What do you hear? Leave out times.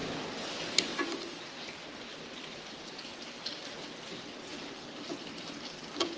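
Small metal handling sounds from test-threading a new brass idle jet into a Mikuni carburetor.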